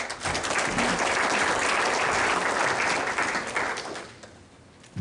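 Audience applauding for about four seconds, then dying away.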